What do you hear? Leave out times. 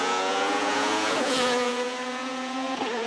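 Race car engine at full throttle, revving up through the gears with sharp drops in pitch at each upshift, the note swelling loudly as the car comes past.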